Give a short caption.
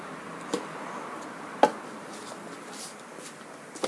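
Scattered soft knocks and taps over a steady background hiss.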